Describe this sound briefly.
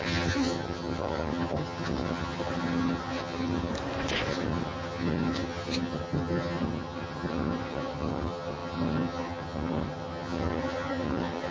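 Many honeybees buzzing around an open hive in a steady, even hum, with a few sharp clicks and knocks over it.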